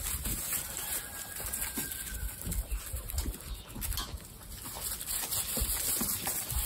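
Golden retriever puppies eating from metal bowls: faint, scattered clicks and taps of feeding at the bowls, with soft thumps and rustling. One sharper click comes about three and a half seconds in.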